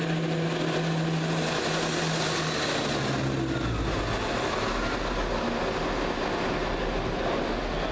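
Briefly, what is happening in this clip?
Underfloor diesel engines of British diesel multiple units running loudly in a covered station. A Chiltern Railways Class 168 moves off first.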